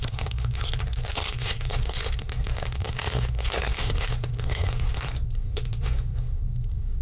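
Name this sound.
card pack wrapper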